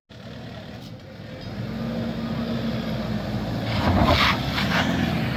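Toyota Fortuner SUV's diesel engine revving under load as the vehicle climbs over a mound of loose dirt and rubble, getting steadily louder. About four seconds in comes a short burst of scrabbling noise from the wheels as they throw up dirt.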